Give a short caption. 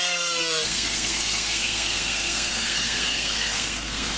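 Handheld angle grinder cutting through the sheet-metal cab of a pickup.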